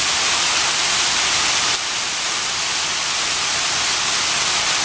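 Steady hiss of water splashing from a fountain's jets, easing slightly about two seconds in.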